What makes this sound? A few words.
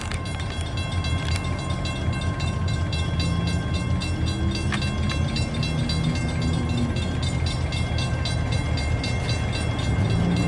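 locomotive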